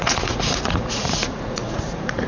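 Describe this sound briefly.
Trading cards being handled.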